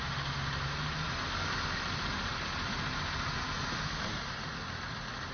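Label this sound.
tractor engine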